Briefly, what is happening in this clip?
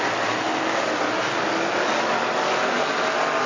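Several dirt-track modified race cars' engines running at racing speed, heard together as a dense, steady drone whose overlapping pitches keep rising and falling as the cars go through the turns.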